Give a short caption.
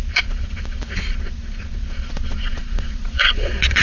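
Low wind noise buffeting the microphone on a moving chairlift.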